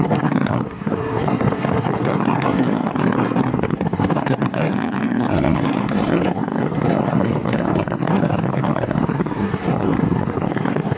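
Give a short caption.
Wind buffeting the microphone of a handlebar-mounted camera on a moving bicycle: a steady, gusty rush.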